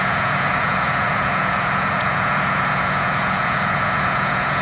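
A Claas Mega 204 combine harvester running steadily: an even engine and machinery drone with a faint steady tone.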